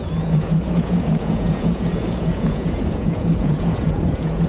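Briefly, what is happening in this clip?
Jet ski engine running steadily underway, a constant low drone with water rushing and splashing along the hull.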